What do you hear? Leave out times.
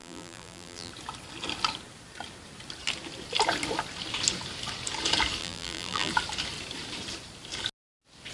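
Wooden spoon stirring a big pot of hot milk and water while handfuls of berkoukes semolina pellets are sprinkled in: faint, irregular sloshing and trickling of the liquid.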